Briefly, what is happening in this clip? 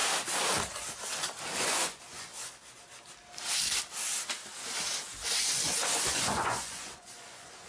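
Large cardboard case of toilet paper rolls being carried and set down in a small room: cardboard scraping and rubbing in several stretches.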